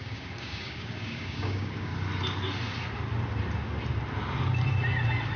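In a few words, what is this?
engine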